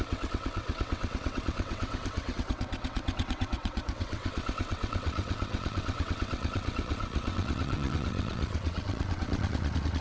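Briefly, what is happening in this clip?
Enduro motorcycle engine running while being ridden.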